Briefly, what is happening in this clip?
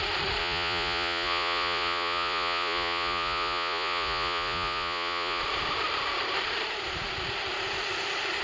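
Embraer E190's CF34 turbofan engines running at taxi power as the jet taxis and turns, a steady jet roar with a steady whine.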